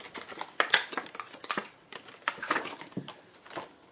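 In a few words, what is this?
plastic wrap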